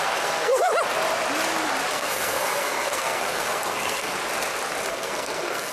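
Audience applauding after a joke, the clapping slowly dying down. About half a second in comes a brief, loud vocal exclamation.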